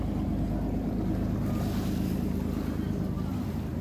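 A boat's engine running with a steady low drone, under wind on the microphone and waves.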